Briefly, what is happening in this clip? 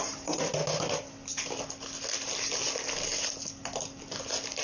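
Packaging being unwrapped by hand.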